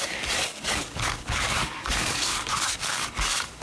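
A wipe rubbed over a large rubber stamp to clean off red distress ink, in a run of short, uneven scrubbing strokes, with a couple of light knocks near the end.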